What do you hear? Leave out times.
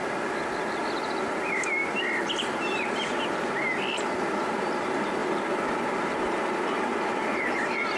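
Freight train hauled by a Slovenian Railways electric locomotive approaching from a distance, a steady running rumble.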